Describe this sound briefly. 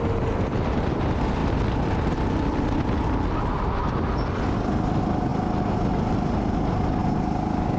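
Go-kart engine running flat out on track, its pitch dipping and climbing as the throttle comes off and on through the corners.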